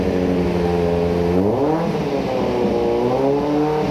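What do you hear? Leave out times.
Motorcycle engine fitted with an Akrapovič aftermarket exhaust, idling steadily.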